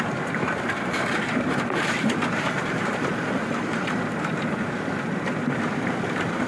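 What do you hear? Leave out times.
Vehicle driving slowly over a gravel road, heard from inside the cab.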